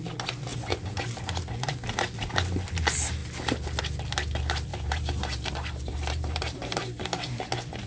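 Wood-shavings bedding rustling and crackling as cocker spaniel puppies move and nose through it, in quick irregular crackles, with one sharper scrape about three seconds in.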